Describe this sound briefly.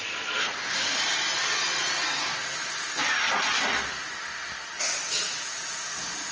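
CNC milling machine running steadily.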